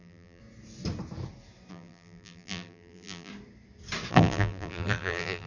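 Scattered knocks and scrapes against a metal mesh rack, then a cluster of louder knocks and rustling about four seconds in as a long-haired cat tussles under and against it.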